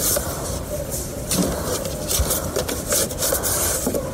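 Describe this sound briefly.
Greeting cards being handled in a store card rack: scattered light clicks and paper rustles over a steady low background hum.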